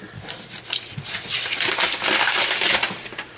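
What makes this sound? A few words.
paper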